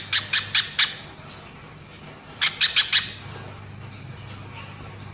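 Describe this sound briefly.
Little spiderhunter calling.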